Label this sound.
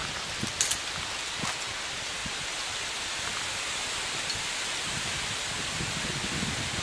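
ambience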